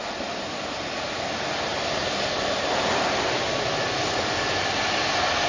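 EWS Class 67 diesel locomotive approaching, its engine noise building steadily louder as it nears.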